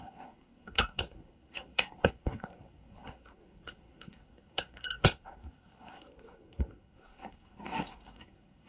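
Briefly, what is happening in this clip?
Doll packaging being handled and worked open.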